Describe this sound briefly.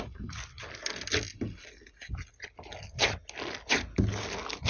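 Hands kneading and squeezing glossy slime mixed with clay and foam beads: sticky squishing with many small crunching crackles and pops.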